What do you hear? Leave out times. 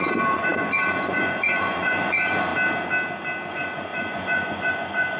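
Union Pacific freight train of diesel locomotives and hopper cars rolling through a grade crossing, its steel wheels rumbling on the rail, with the crossing's warning bell ringing.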